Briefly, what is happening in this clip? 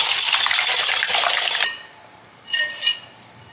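Stainless steel wire whisk beating a runny egg-and-milk batter in a glass bowl.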